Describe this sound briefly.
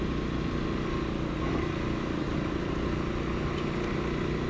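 Motorcycle engine running steadily while riding.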